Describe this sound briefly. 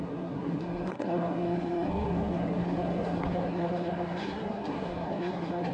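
A steady mechanical hum of several held tones.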